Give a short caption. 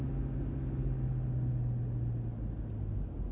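Road noise inside a moving car on a highway: a steady low rumble.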